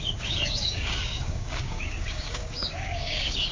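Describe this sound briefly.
Many small birds chirping at once: a busy chorus of short, quick rising and falling calls, the evening chatter of birds flocking back to roost at dusk. A steady low noise runs underneath.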